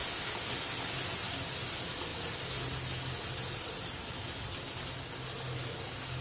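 Steady sizzling hiss of food cooking over gas burners: a ground tomato-and-spice rasam paste sautéing in oil in a steel wok while the pots beside it simmer. A short click comes right at the end.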